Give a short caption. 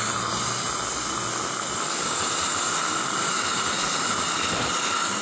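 Steady, even hiss with no strokes or pitch changes, its energy in the upper range.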